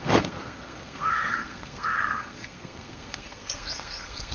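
A crow cawing twice, harsh calls about half a second each, with a small bird chirping rapidly near the end. A short sharp rustle just after the start is the loudest sound.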